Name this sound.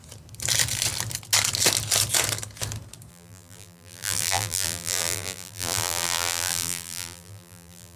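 card pack wrapper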